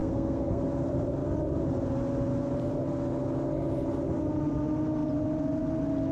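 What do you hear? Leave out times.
Brushless motors and two-blade propellers of a Molecula FPV M7 long-range quadcopter whining in fast forward flight.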